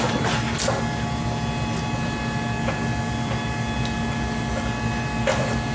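A few short, sharp metal clicks as a snap hook on a patio curtain's tie-down strap is worked onto a floor-mounted D-ring, over a steady low hum.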